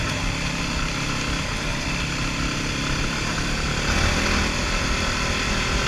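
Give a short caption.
Yamaha WR250R's single-cylinder four-stroke engine running as the dirt bike is ridden along a trail.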